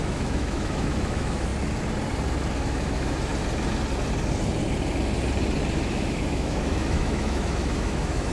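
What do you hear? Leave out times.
Farmtrac tractor's diesel engine running steadily while it works its front-end loader.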